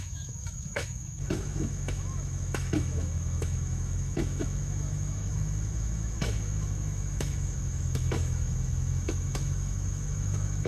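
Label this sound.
bamboo chopping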